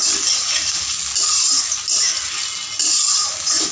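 Ginger paste with a little water sizzling in hot oil in a kadai, a metal spatula stirring and scraping against the pan. The sizzle swells and fades several times as it is stirred.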